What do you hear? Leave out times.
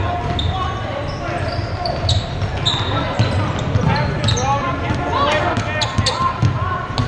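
A basketball being dribbled and bouncing on a hardwood gym floor, a run of sharp knocks, with indistinct shouting and chatter from players and spectators.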